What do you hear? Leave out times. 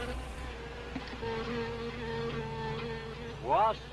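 A wasp swarm buzzing in a steady drone on an old film soundtrack, over a constant low hum.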